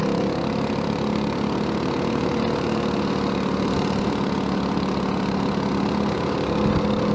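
Worn-out 212cc single-cylinder go-kart engine running steadily at an even pitch. The engine is leaking oil and on its last leg.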